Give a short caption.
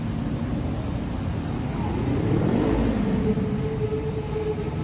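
Busy city road traffic at a junction: engines running and tyres on the road without a break.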